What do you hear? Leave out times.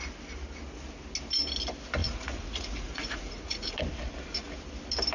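Metal clinks and small knocks of a steering wheel puller and its bolts being handled and fitted against the steering wheel hub.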